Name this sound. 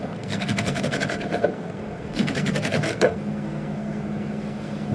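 knife chopping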